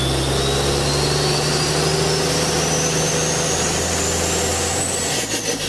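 An engine running steadily under a thin high whine that climbs slowly and then starts to fall about five seconds in, with a few clicks as the low hum changes.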